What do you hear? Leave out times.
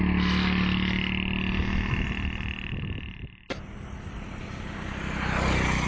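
Motorcycle engine running steadily, swelling louder a few times.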